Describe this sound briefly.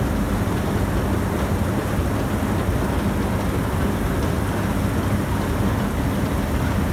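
Combine harvester with a MacDon draper header running steadily under load while cutting oilseed rape: a continuous machine drone with a steady low hum.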